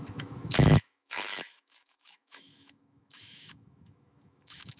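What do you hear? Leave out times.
Short, separate bursts of workshop tool noise, spliced together with stretches of dead silence between them.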